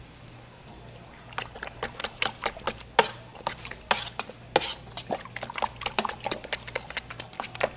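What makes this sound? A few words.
stirring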